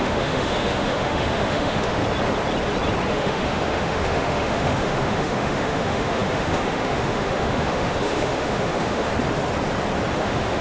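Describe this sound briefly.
Steady rushing outdoor ambience.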